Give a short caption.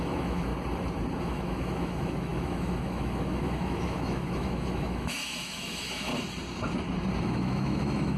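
Mercedes-Benz OM457LA diesel engine of an O500 UA articulated bus with a ZF Ecomat automatic gearbox, heard from inside the passenger cabin.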